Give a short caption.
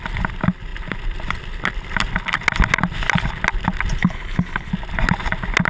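Mountain bike ridden fast down a gravel forest track.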